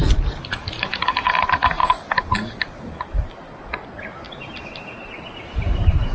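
Rapid metal clicking and rattling, most dense a second or two in, from a carabiner on a steel zipline cable. Later a thin high steady tone sounds, and a low rumble comes in near the end.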